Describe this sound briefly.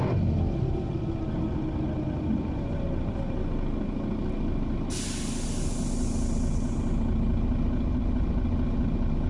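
Bus engine running, heard from inside the passenger cabin.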